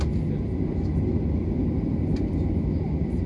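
Jet airliner cabin noise while taxiing: the engines' steady low rumble heard through the cabin, with two faint clicks about half a second and nearly two and a half seconds in.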